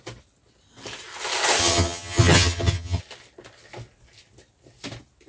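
Rustling and crinkling as craft materials are handled, building over about a second and a half with a sharp knock near the end of it, with scattered light clicks around it.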